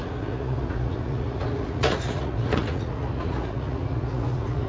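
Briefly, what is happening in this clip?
Steady low mechanical hum.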